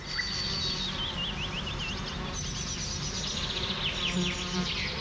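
Insects buzzing steadily, with birds chirping over them, the chirps getting busier near the end.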